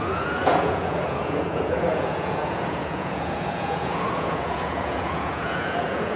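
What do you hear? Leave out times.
Several electric RC racing cars lapping a track in an echoing hall. Their motors whine, rising and falling in pitch over and over as they accelerate and brake.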